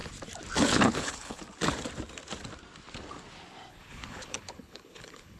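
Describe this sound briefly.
Handling noises.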